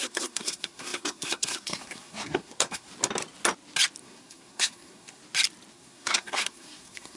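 Chef's knife chopping soft cooked pork on a cutting board, a quick run of repeated knocks, then sparser clicks and scrapes as the chopped meat is pushed into a glass bowl and stirred with a spatula.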